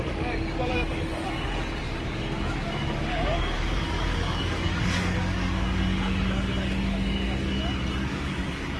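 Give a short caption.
Heavy vehicle engines running and roadway traffic, a steady low rumble with a constant hum, under background chatter of bystanders' voices.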